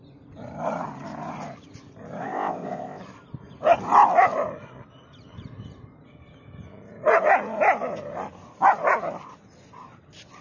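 A dog barking in about five short, loud bouts, the loudest near the middle, as it faces off with another dog in a confrontation.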